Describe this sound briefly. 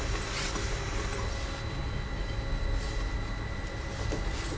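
Inside a Uijeongbu Light Rail car, a rubber-tyred VAL automated train running along its guideway: a steady low rumble with a constant high-pitched whine from the drive. A few clicks and knocks from the running gear come through along the way.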